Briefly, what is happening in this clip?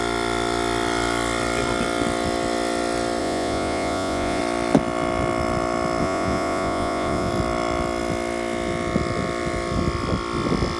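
Husky portable tire inflator running steadily, its compressor droning with a pitched hum as it pumps air into a yard cart tire, with a couple of sharp clicks.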